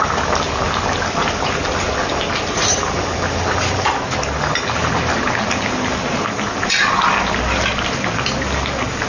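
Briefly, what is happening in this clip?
Curry sauce bubbling at a boil in a large aluminium pot on a gas stove, a steady bubbling hiss, with a few short metallic clicks from a ladle knocking the pot.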